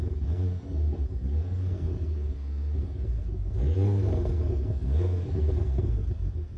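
Ford Focus RS Mk2's turbocharged 2.5-litre five-cylinder engine idling through an aftermarket exhaust, heard at the tailpipes. About halfway through the throttle is blipped twice, the revs rising briefly and falling back to a steady idle.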